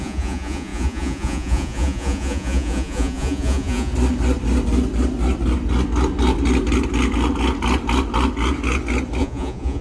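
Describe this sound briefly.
Cammed V8 in a lowered GMC Sierra pickup, fitted with a BTR Stage 4 cam and a Corsa Extreme equal-length exhaust run without resonators, idling with a loud, evenly pulsing exhaust beat.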